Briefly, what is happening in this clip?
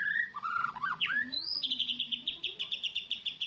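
White-rumped shama singing: a long, varied run of clear whistles, quick chirps and harsh squawky notes.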